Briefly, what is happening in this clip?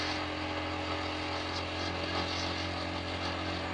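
Vehicle engine and road noise heard from inside the cabin while driving.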